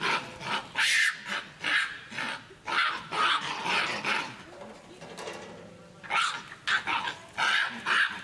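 Japanese macaques calling during a fight: a quick run of short, loud screeching calls, several a second, easing off about four and a half seconds in, then starting again.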